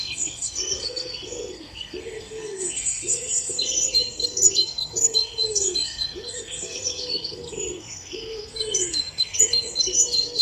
Soundscapes > Nature
Dawn chorus along railway line, great tit (Delamere Forest)
📍 Delamere Forest, England 08.04.2025 6am Recorded using a pair of DPA 4060s on Zoom F6 Birds identified by Merlin: Great Tit, Eurasian Wren, Common Wood Pigeon, Eurasian Blackbird
birdsong, dawn-chorus, nature, spring, forest, birds, field-recording